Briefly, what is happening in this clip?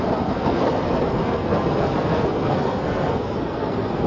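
Wind buffeting the microphone of a bike-mounted action camera on a fast road-bike descent at about 28 mph while coasting, a loud steady rush.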